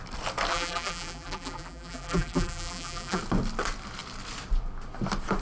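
Plastic shrink wrap being torn off a trading-card box and crumpled: irregular crinkling and crackling, busiest near the end.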